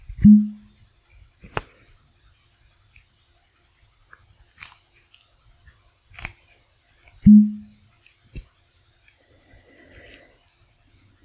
Sound effects > Objects / House appliances
Popping Off A Cork From A Bottle
Removing a cork from a half-full glass bottle of liquor. Handling the bottle. Sloshing the liquor around. Recorded with RØDE NT1 5th Gen.